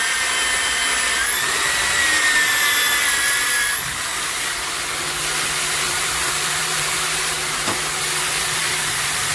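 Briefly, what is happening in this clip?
Electric drill mounted in a homemade drill-press stand, boring a hole through a metal pulley.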